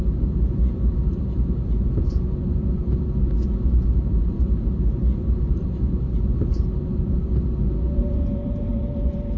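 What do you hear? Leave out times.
Steady low rumble of an Airbus A321neo heard from inside the passenger cabin, with a faint steady hum and a few faint scattered ticks.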